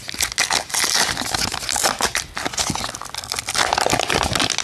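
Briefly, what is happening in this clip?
Foil wrapper of a 1990-91 Upper Deck hockey card pack being torn open and crinkled by hand.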